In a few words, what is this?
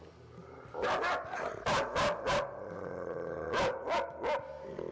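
dog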